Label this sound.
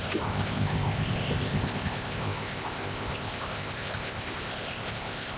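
hiss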